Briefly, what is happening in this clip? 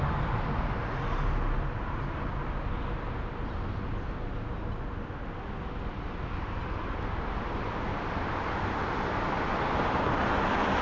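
Road traffic passing through an intersection: a steady rumble of vehicles.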